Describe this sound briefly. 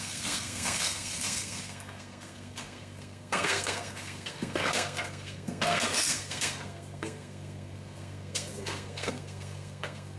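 Coal being loaded onto a steamship: irregular knocks and clattering impacts over a steady low machinery hum.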